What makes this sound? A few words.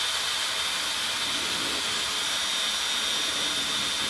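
power drill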